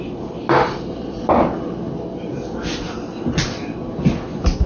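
A ceramic plate set down on a wooden table: two sharp knocks with a short ring, about a second apart, followed by a few faint taps.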